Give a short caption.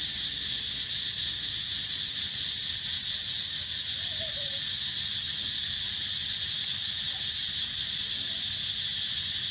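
Steady, loud, high-pitched drone of an insect chorus that does not let up, with a couple of faint short squeals.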